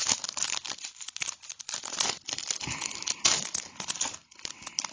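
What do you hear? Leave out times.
Foil wrapper of a Panini Prizm basketball card pack being torn open and crinkled in the hands: a dense run of crackling and ripping that keeps going while the cards are pulled out.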